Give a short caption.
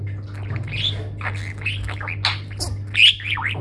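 Budgerigar chattering: a rapid, irregular run of short chirps and squawks, with a few louder squawks among them.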